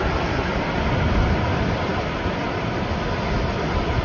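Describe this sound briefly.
Sea water washing against a rocky shore: a steady rushing noise with a deep rumble underneath and no distinct breaks.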